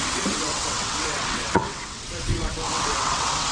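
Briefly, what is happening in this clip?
Steady hiss of running rinse water, with a squeegee swishing foamy water across a wet wool rug.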